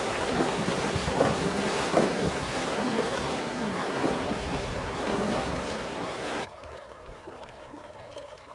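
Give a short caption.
Steady rush of a fast-flowing river, with wind buffeting the microphone.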